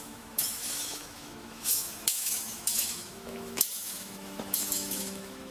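Steel broadswords clashing in a quick series of sharp clinks and scrapes, about one every half second to second with the sharpest near the middle. Several contacts leave the blades ringing briefly.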